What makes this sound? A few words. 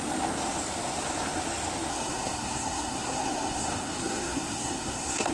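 ambient noise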